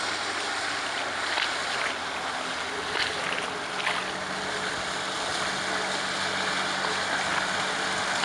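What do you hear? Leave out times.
HDX T9.8 BMS two-stroke outboard motor running steadily as it drives an inflatable boat across the water.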